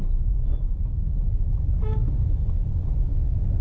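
Hyundai Creta heard from inside the cabin while driving slowly on a rough dirt street, a steady low rumble of engine and road noise. About halfway through, a vehicle horn gives one short toot.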